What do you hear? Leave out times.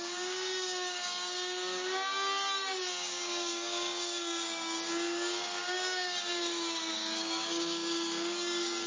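Table-mounted plunge router spinning a groove cutter bit, milling a groove along a pallet plank: a high steady whine with a rasp of wood being cut. It comes on abruptly, and the pitch sags and wavers now and then as the plank is fed into the cutter.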